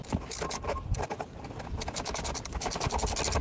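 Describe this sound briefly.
Ratchet and 17 mm socket tightening the exhaust clamp nut on a Vespa GTS: scattered metallic clicks and clinks.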